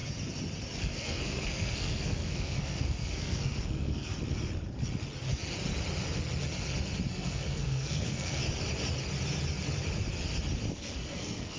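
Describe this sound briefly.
Large RC car driving fast over sand, heard from a camera riding on it: its motor and drivetrain running under steady load with tyres throwing sand, and heavy wind rumble on the microphone.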